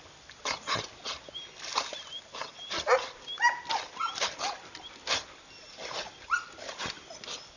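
Poodles whining and yipping in many short cries that slide up and down in pitch, with a few sharper barks between them: dogs impatient for their turn to swim after the toy.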